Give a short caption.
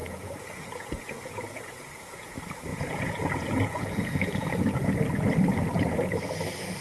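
A diver's breathing heard through the underwater camera.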